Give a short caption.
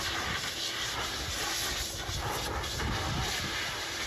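K-9 II high-velocity pet dryer running on both motors with the nozzle fitted, blowing a steady rush of air into a Samoyed puppy's coat to force-dry it after a bath. The noise swells and dips in level without letting up.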